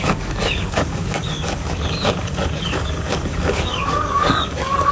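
A small kitchen knife working into the spiky green rind of a whole jackfruit, heard as faint scattered clicks. Short bird calls chirp in the background, with one held note near the end.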